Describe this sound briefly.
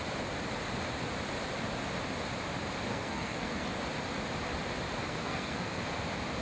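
Yellowstone River pouring over the brink of a large waterfall: a steady, unbroken rushing of falling water.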